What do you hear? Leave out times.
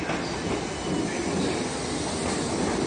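Southern Class 455 electric multiple unit moving slowly along a station platform.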